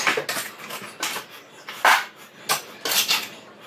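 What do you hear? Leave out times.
Repeated short scrapes and knocks of a steel trowel working a patch of wet concrete on a floor being levelled.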